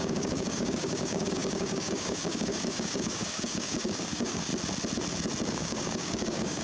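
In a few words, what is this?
fireworks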